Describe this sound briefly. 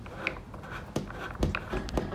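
Light scattered clicks and rubbing as hands twist the front brass adapter off a Resi PD drill's aluminium housing.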